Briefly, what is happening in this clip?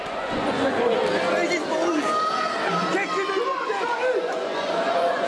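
Boxing crowd shouting and cheering, many voices overlapping.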